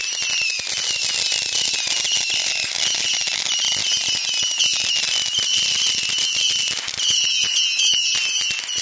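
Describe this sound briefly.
Consumer fireworks going off: a dense, continuous crackle of small pops, with a high, shrill whistle that warbles in short repeated glides over it, from ground fountains and small rockets.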